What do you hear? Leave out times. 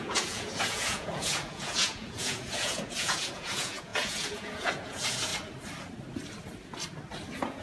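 Shoes scuffing and shuffling on a wooden floor.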